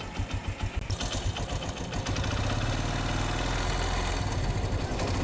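TVS Metro Plus motorcycle's air-cooled single-cylinder engine idling with an even pulsing beat, then speeding up to a faster, steadier run about two and a half seconds in. It carries the timing chain noise that the mechanic puts down to a stretched timing chain.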